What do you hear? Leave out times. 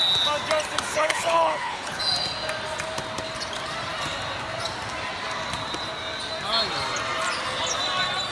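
Indoor volleyball hall din.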